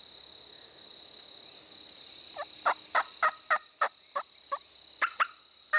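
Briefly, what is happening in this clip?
Wild turkey gobblers gobbling.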